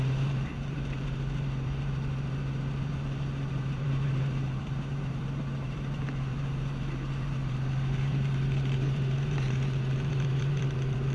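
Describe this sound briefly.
Steady drone of a small helicopter in flight, its engine and rotor heard from inside the cabin, with a strong low hum.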